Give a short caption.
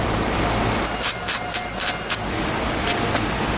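Workshop hand work of emptying sand out of the flue-pipe water-heater jacket and filling it with graphite powder.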